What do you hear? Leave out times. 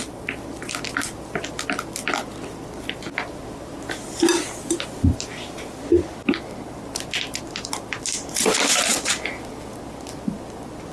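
A plastic piping bag crinkling loudly in bursts as it is handled and filled, with a silicone spatula scraping and tapping against glass bowls as melted chocolate and whipped cream are scraped into the bag, many short clicks and scrapes between.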